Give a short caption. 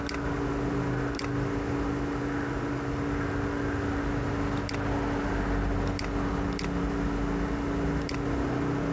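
Computer mouse clicking about a dozen times at irregular intervals over a steady low hum.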